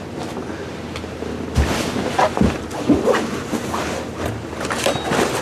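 Rustling and a scattered series of light knocks and clicks from a person moving about close by and sitting down, starting about two seconds in.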